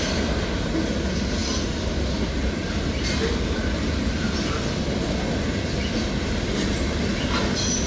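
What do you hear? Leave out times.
Freight cars (tank cars, covered hoppers and boxcars) rolling steadily through a grade crossing: a continuous rumble of steel wheels on rail, with scattered irregular clicks and clanks from wheels and couplers.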